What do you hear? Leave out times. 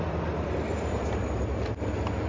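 Toy locomotive running around a plastic track.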